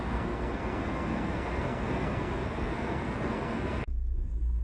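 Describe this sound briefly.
Interior cabin noise of an Audi A4 TDI turbodiesel on the move.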